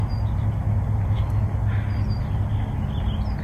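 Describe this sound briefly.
Birds chirping faintly now and then over a steady low rumble of outdoor background noise.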